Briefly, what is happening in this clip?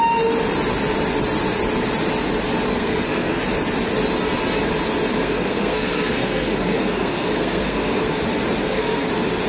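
WAP-7 electric locomotive's horn.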